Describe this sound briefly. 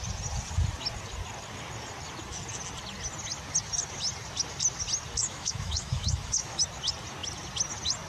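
Small birds calling.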